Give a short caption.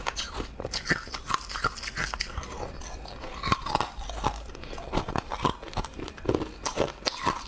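Hard ice being bitten and crunched between the teeth, close to a clip-on microphone: a continuous run of sharp cracks and crunching.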